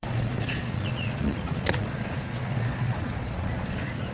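Insects calling in one steady, high-pitched drone, with a single sharp click about two seconds in.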